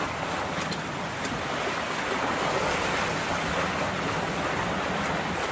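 Steady rush of wind and sea water aboard a sailing yacht under way, with a few faint clicks about half a second in.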